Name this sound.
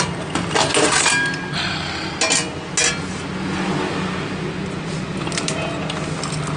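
metal dish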